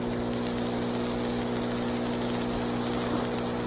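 High-voltage substation equipment humming: a steady electrical hum made of several even, unchanging pitches, over a light hiss.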